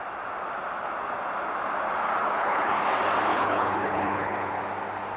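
A car passing by on the street: tyre and engine noise swells to a peak about two and a half to three and a half seconds in, with a low engine hum, then fades away.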